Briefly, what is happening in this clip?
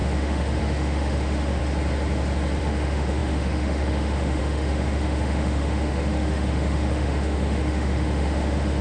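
Large band sawmill running steadily as its blade saws through a big teak log: a constant low hum with a few steady tones above it, unchanging throughout.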